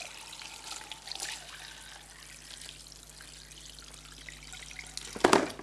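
Mutton broth pouring and splashing through a large steel mesh strainer into a plastic bowl, thinning to a trickle. Near the end there is a sharp knock as the cooked meat tips out of the pressure cooker's pot onto the strainer.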